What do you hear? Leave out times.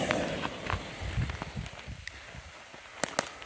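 Two crackling salute ground fireworks lit together. Their fuses hiss and sputter.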